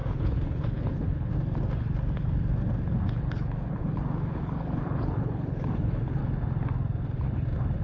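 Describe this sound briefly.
A motorcycle riding along at a steady pace: the engine runs with a steady low hum under the noise of the ride.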